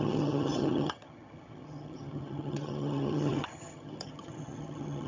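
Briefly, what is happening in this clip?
A spoon stirring parboiled potato cubes with chilli powder in a bowl.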